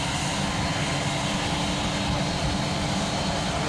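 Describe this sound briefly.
WhiteKnightTwo's four Pratt & Whitney Canada PW308A turbofan engines running as the twin-fuselage carrier aircraft taxis close by.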